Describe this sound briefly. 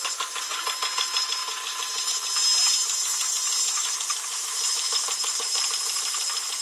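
Homemade Stirling engine run as a heat pump to cool a chamber, running steadily with a rapid, even mechanical ticking and a hiss.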